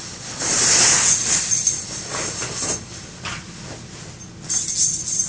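Cloth rustling as an inmate jumpsuit is pulled on over other clothes, swelling about half a second in and again near the end.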